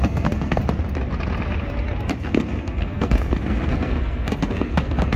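Fireworks display going off: a rapid run of sharp bangs and crackles over a steady low rumble of booms.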